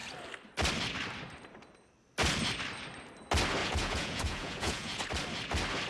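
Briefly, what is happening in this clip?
Gunshots in an execution.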